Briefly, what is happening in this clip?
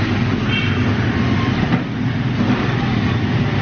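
Electric hair clippers buzzing steadily while shaving a baby's head.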